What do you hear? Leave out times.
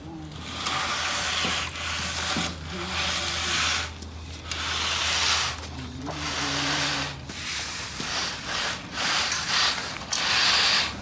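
Long-handled concrete finishing blade on a pole being swept back and forth over a freshly poured, wet concrete slab, giving a repeated scraping swish with each stroke, in surges with short pauses between them.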